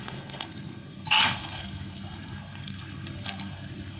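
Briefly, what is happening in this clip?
Metal spatulas knocking and scraping against a wok as fried macaroni is tossed, over a soft steady hiss from the pan.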